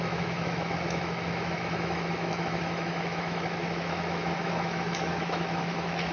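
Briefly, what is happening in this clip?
Steady low electrical hum over a faint even hiss of room tone, with a few faint clicks.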